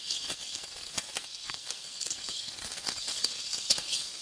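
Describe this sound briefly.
Scattered light clicks and knocks of steel rack tubes and plastic corner connectors being handled while a cube storage rack is put together.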